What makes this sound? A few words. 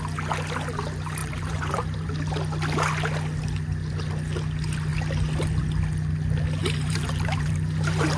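waves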